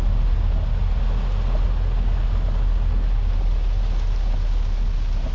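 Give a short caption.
Steady low rumble of a Peugeot 406 being driven through heavy rain, heard from inside the cabin, with an even hiss of rain and wet road noise over it.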